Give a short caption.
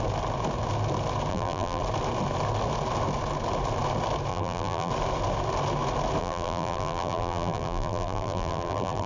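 Steady road and rain noise inside a car's cabin while driving through a heavy downpour: tyres on the soaked road and rain on the body and windshield.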